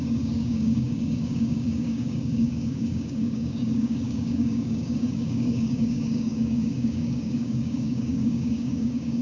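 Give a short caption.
CSX coal train's open hopper cars rolling past on the rails: a steady, low, even sound of wheels on track with no distinct clicks or horn.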